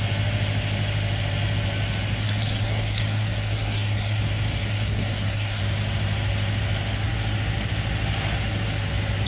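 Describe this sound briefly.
Safari jeep's engine running steadily while driving, heard from inside the cabin as a constant low drone, with a few faint clicks or rattles.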